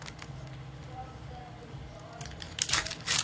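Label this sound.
foil wrapper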